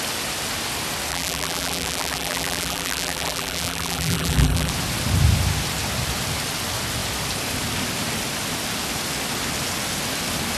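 Steady rain, an even hiss, with two short low rumbles of distant thunder about four and a half and five and a half seconds in.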